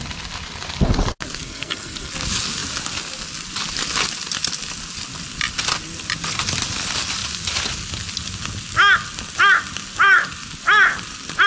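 Foil-wrapped fish sizzling on a grill over a wood fire, with small crackles from the fire. Near the end a carrion crow caws five or six times in a quick even string, each caw about two-thirds of a second apart.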